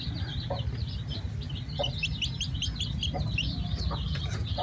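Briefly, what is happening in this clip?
Chickens clucking on and off, over a constant high, rapid chirping.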